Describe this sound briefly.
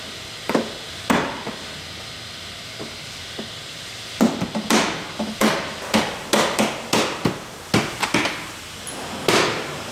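Plastic clips of a 2013 Buick Enclave's wheel-opening molding snapping into the body as the molding is pressed on by hand.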